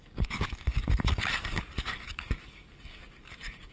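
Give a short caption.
Running footsteps crunching and sliding down loose volcanic scree.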